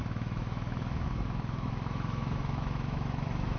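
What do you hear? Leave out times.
A vehicle engine running steadily under load, with road and wind noise.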